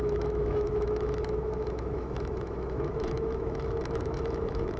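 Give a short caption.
Vehicle engine running steadily on the move.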